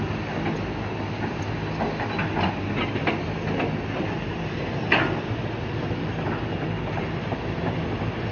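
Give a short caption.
Diesel engines of several Caterpillar hydraulic excavators running steadily under load while digging earth.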